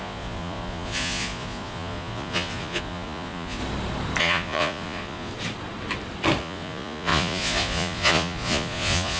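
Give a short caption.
A metal spoon taps and scrapes in a plastic basin with a few separate clicks.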